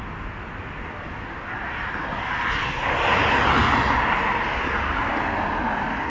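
City street traffic noise, with one passing vehicle swelling to a peak about two and a half to three and a half seconds in and then slowly fading.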